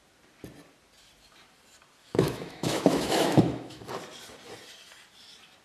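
Antique wooden plow plane being handled: its wooden fence and arms knock and rub against each other and the bench, with a loud burst of clattering and sliding halfway through, after a quiet start with one small knock.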